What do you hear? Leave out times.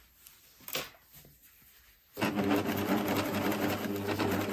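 Coverstitch machine.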